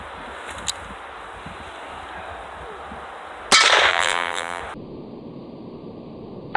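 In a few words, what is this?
revolver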